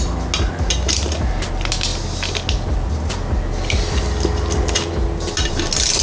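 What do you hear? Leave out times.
Hand socket ratchet on an extension clicking in irregular runs as it is swung back and forth, tightening a bolt on a turbocharger.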